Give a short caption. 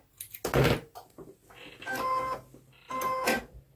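Brother Innovis NQ3700D home sewing machine running steadily as it top-stitches a seam, in two runs.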